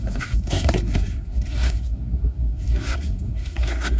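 Baseball cards flipped through one at a time by a gloved hand: faint paper-card slides and soft flicks, a few seconds apart.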